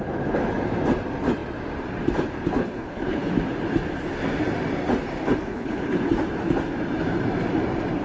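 Passenger coaches of a departing train rolling past, their wheels clicking and clattering irregularly over the rail joints above a steady rumble.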